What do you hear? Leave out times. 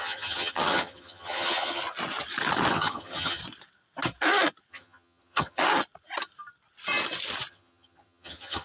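Irregular bursts of rustling and crackling from dry palm fronds and grass as a long-handled harvesting chisel is worked at the base of a young oil palm and rubber boots step through the dry litter.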